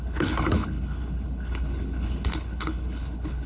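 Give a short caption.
Light plastic clicks and taps from a DeWalt cordless drill's housing being handled as its rear motor cap is unscrewed and pulled off.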